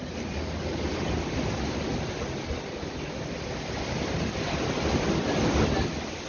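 Small ocean waves washing onto the beach, swelling loudest as a wave breaks at the shore about five seconds in, then falling back. Wind buffets the microphone with a low rumble.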